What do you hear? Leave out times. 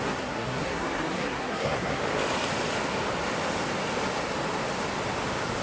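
Steady wash of surf breaking on a beach, mixed with wind, the sea still rough after a typhoon.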